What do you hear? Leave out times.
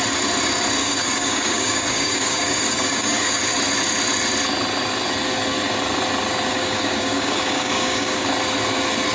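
Wood lathe running steadily, with a turning tool working the spinning wooden bowl.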